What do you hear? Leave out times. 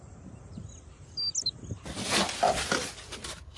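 Busy clatter of knocks, thumps and scrapes as wooden battens, buckets and other junk are handled and moved about inside a dirty van's rear cabin, and its seat fittings are worked on with hand tools. The handling sounds come fast and unevenly.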